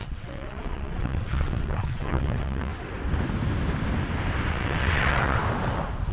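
Wind buffeting the microphone of a camera on a moving rider, a steady low rumble. About four and a half seconds in, an oncoming car passes with a rush that swells and fades.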